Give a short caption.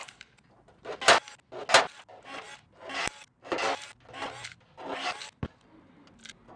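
Milwaukee cordless rivet tool pulling stainless steel blind rivets into an aluminium spar doubler: a short motor whir.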